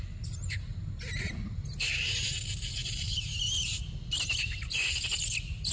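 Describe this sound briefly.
Macaques squealing and screeching in a dozen or so irregular high-pitched bursts.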